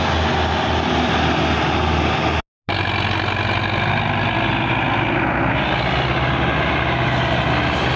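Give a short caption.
Belarus 510 tractor's diesel engine labouring under a heavy load, running steadily at high power as it pulls a loaded sugarcane trolley up a ramp.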